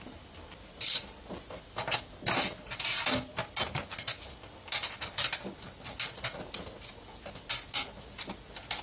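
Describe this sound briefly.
Irregular small metallic clicks, taps and short rattles as a fatbike's rear derailleur is handled and adjusted by hand.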